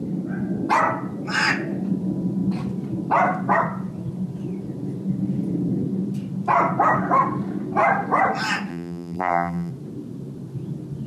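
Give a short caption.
A dog barking over and over in short runs of one to three barks.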